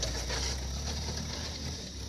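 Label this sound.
tractor engine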